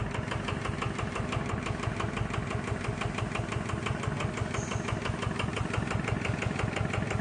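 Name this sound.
diesel engine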